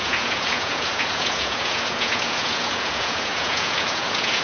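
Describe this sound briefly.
Steady rain falling: an even hiss made of many small drop impacts, with no let-up.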